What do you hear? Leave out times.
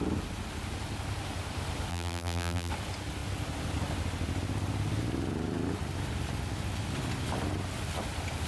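Adventure motorcycle engine running under throttle in low gear as it rides through a shallow rocky stream, over a steady rush of water and wind noise.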